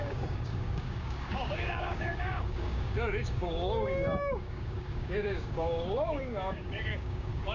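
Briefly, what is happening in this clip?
Fishing boat's engine running with a steady low rumble, with scattered sharp clicks and knocks from the deck and tackle.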